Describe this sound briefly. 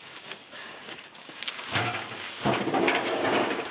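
Wild apples pouring out of a sack into a large aluminium basin, a rumbling clatter of fruit knocking on metal and on each other that comes in several surges.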